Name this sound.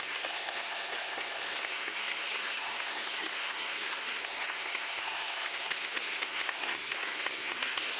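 applause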